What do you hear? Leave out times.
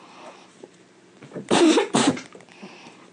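A boy coughing and spluttering through a mouthful of marshmallows, in short bursts.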